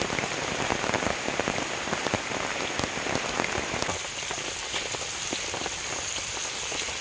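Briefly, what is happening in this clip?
Steady rain falling on leaves and the ground.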